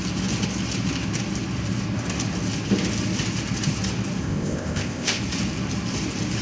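Newspaper rustling and crinkling under a litter of three-week-old boxer puppies scrambling and wrestling on it, in small irregular crackles with a few sharper ticks, over a steady hum.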